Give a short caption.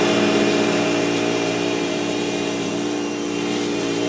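Walk-behind lawn mower engine running steadily at a constant speed. It grows louder and fainter in slow swells as the mower is pushed nearer and farther away across the yard.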